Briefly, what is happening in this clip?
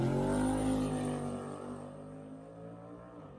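A run of drag-strip clips of modified V8 Mustangs doing burnouts. Engines rev up and down over the noise of spinning rear tyres, cutting abruptly from one car to the next several times.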